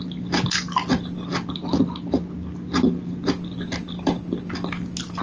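A person chewing a mouthful of tomato with her mouth closed, a string of faint, irregular wet clicks. A faint steady hum runs underneath.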